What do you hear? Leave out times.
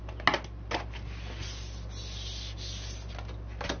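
Tarot cards handled over a wooden table.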